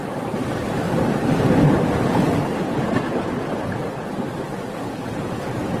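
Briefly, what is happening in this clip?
Ocean surf.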